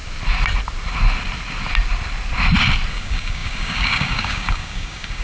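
Handling noise of fly casting: scattered sharp clicks and rustling from the rod, reel and line, with one louder whoosh about two and a half seconds in.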